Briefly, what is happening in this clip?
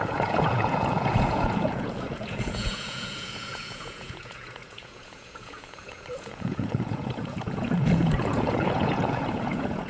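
Scuba diver breathing through a regulator underwater: a short hiss of each inhale.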